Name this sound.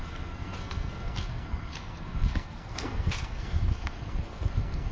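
ambient noise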